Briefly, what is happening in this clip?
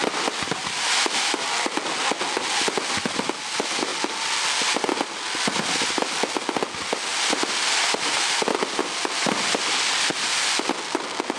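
Fireworks display: aerial shells bursting and crackling in a dense, continuous run, many bangs close together with no pause.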